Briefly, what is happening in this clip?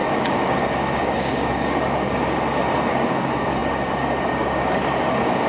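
Steady droning noise inside a propeller aircraft's cabin in flight: a constant engine hum with a low steady tone and a rushing noise over it.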